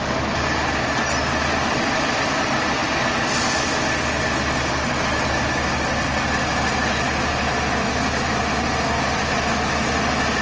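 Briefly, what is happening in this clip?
Tatra 8x8 truck's diesel engine working under load as the truck crawls over a dirt obstacle.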